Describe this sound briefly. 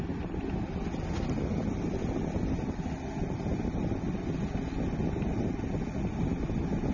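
Steady rumbling, buffeting noise, like air moving across a phone's microphone.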